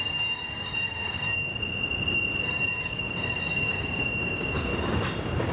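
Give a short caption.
Double-stack intermodal freight train rolling past, its steel wheels rumbling on the rails with a high, steady wheel squeal.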